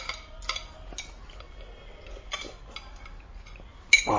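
Scattered light clinks of eating utensils against a ramen bowl during a meal. Near the end there is a sharper click, then a person's voice briefly.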